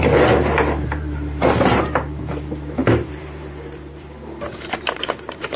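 Handling noise of small items on a desk: a run of knocks and rustles as gear is moved and set down, the loudest knock about three seconds in, then a few faint ticks, over a low steady hum.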